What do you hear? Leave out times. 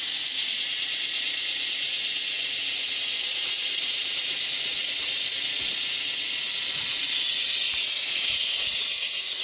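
Stock rear cassette hub of a 2010 Fit STR1 BMX freewheeling, its pawls ratcheting so fast they make a steady high buzz. The hub has been tweaked to run louder and is pretty loud.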